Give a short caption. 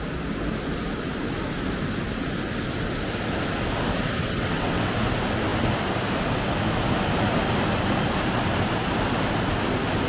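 Rushing water of a waterfall.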